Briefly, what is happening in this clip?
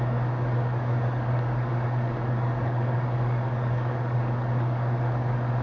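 Benchtop solder fume extractor fan running steadily: a constant low hum under an even rush of air.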